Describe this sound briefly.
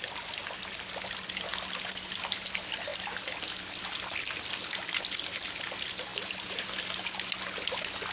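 Spring water spouting from a copper standpipe fountain and splashing into a stone pool.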